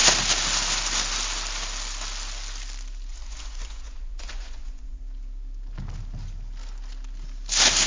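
Two sudden bursts of rustling, hissing noise, one lasting about three seconds from the start and another starting near the end, over a steady low electrical hum.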